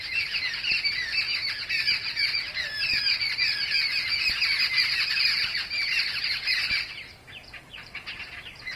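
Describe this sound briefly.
A flock of jungle babblers giving harsh, chaotic squawking distress calls all together as a continuous chatter.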